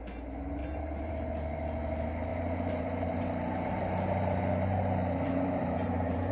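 Claas Xerion 5000 tractor's engine running under load as it pushes chopped maize up a silage clamp with a front blade, its pitch rising slightly midway.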